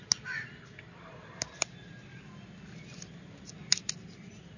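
Toffee lollipops and their wrappers handled in the fingers: a few sharp light clicks and crinkles, a couple near the start, two more mid-way and two near the end. A bird caws in the background over a low steady hum.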